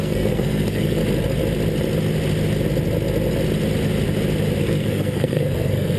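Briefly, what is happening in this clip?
Zlin Z-126's Walter Minor four-cylinder engine and propeller running steadily, heard from the cockpit as the plane comes in to land.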